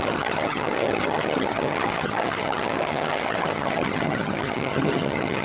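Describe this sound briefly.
Water lapping and splashing against the hull of a Hobie kayak as it moves through shallow, choppy water, a steady wash with scattered small slaps.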